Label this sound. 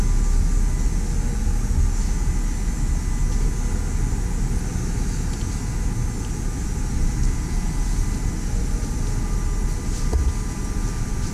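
fuel flap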